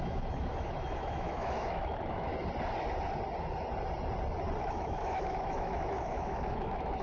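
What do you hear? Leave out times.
Running noise of a Thunderbird limited express train heard from inside a passenger car.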